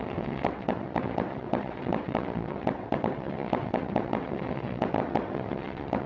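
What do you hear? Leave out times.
Many New Year fireworks going off at once.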